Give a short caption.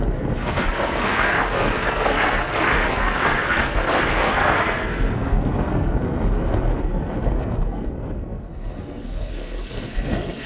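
Wind buffeting the microphone of a mast-mounted camera on a windsurfer under sail, with water rushing and spraying past the board.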